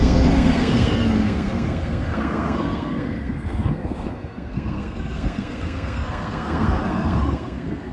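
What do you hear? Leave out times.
City transit bus approaching along a street and passing close by.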